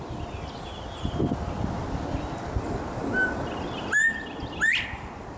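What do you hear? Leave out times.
Male northern bobwhite giving its loud rising 'bob-white' whistle, traded back and forth with a person whistling an imitation.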